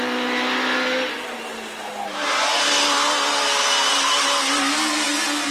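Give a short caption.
Audi 50 / VW Polo hill-climb race car engine running at high revs as the car drives through the bends.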